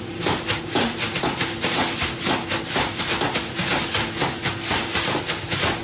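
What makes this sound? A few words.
plastic bag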